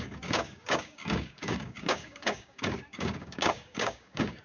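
Bamboo poles of a Cheraw (Mizo bamboo dance) being clapped together and knocked against the base poles in a steady rhythm, about two to three knocks a second.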